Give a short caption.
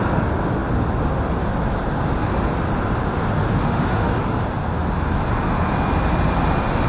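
Steady road traffic noise from cars and taxis on a busy multi-lane road.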